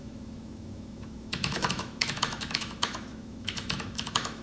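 Typing on a computer keyboard: after a quiet second and a half, two quick runs of keystroke clicks, the second starting near the four-second mark.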